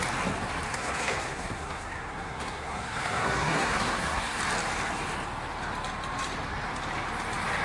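A bunch of racing road bicycles passing close by, a rushing noise that swells as each group of riders goes past, three times: at the start, about midway and near the end.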